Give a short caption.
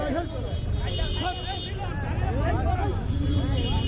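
Dense crowd chatter and shouting.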